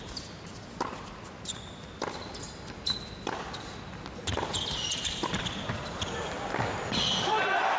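Tennis rally on an indoor hard court: racket strikes on the ball about once a second, with short squeaks from players' shoes. Crowd cheering swells near the end as the point is won.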